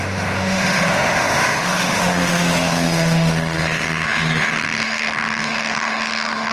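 Small single-engine propeller airplane making a low, fast pass overhead, its engine and propeller drone loud and steady, with the pitch dropping as it goes by about halfway through.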